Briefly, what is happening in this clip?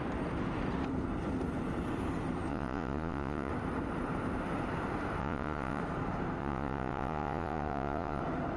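Steady road noise inside a car driving at highway speed: tyre noise on the pavement with a low engine hum.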